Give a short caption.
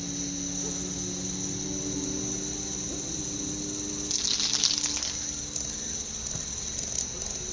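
Aerosol spray-paint can hissing in bursts.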